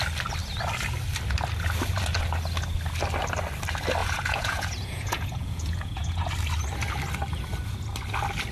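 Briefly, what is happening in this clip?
Footsteps wading through shallow water and mud, with irregular small splashes, sloshes and squelches, over a steady low rumble.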